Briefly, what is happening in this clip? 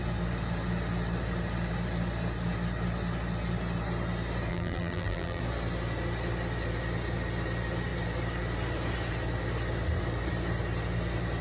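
Steady low rumbling hum of background machinery.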